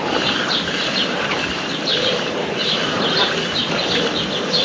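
Small birds chirping: a steady string of short, high notes repeated every fraction of a second, over a faint outdoor background.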